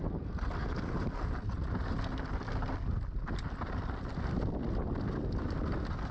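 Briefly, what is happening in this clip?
Wind buffeting the microphone of a mountain bike descending a trail at speed, with tyres rumbling over dirt and the bike rattling in many short knocks.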